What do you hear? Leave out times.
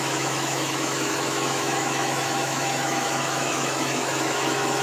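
Heavy diesel engine of road-paving machinery running at a steady speed, a continuous drone.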